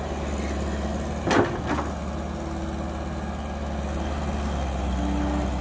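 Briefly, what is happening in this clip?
Caterpillar hydraulic excavator's diesel engine running steadily under load as it digs and swings soil into a dump truck.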